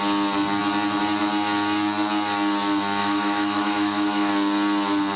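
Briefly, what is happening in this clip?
Twin petrol engines of a large radio-controlled B-25 Mitchell model held at high revs with propellers spinning, during the model's first engine run while their revs are checked with a tachometer to make sure they match. The note holds steady.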